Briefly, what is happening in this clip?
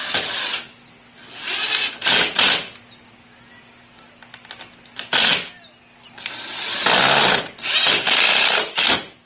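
Cordless drill driving screws into hardwood pallet-wood boards to fasten casters on, in about a dozen separate runs.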